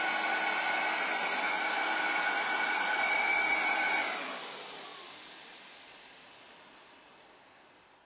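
Powerful air sled blower running loud and steady with a whine. About three and a half seconds in it cuts off and winds down, its pitch falling and the sound fading out.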